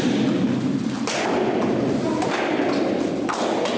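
Four sharp thuds about a second apart, from taekwondo students' kicks, strikes or stamps during the belt test.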